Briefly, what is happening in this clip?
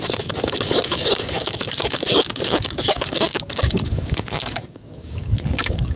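Water lapping and splashing against the hull of a small outrigger boat drifting on the open sea, with irregular knocks and slaps and no engine running.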